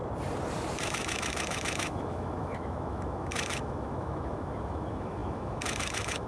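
Camera shutter firing in rapid bursts of continuous shooting: a long string of clicks about half a second in, a short one midway, and another near the end, over a steady low outdoor hiss.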